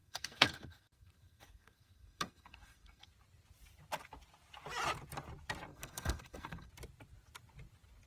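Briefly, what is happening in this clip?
Irregular knocks, clicks and rustling of a person moving about in a small bamboo-walled room, with a few sharper knocks standing out.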